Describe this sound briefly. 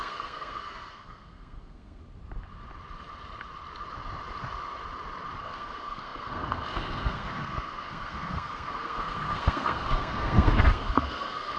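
Sea surf washing and breaking over shoreline rocks.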